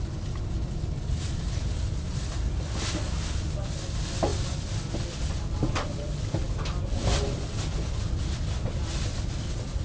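Steady low rumble of a moving passenger train heard from inside the carriage. There is a sharp click just after the start and a few fainter knocks scattered through it.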